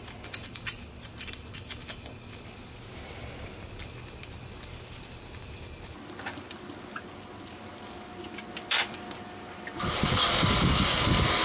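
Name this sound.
bench grinder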